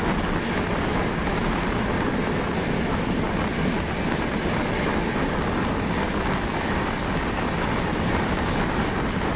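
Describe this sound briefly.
Passenger train running at speed, heard from the open door of its coach: a steady rumble and clatter of wheels on rail.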